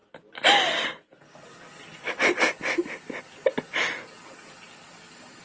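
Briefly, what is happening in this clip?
Bathroom faucet running a thin stream of water into the sink basin, a steady hiss. Several short, louder sounds break in over it.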